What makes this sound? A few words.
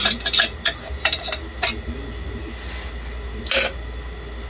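ice cubes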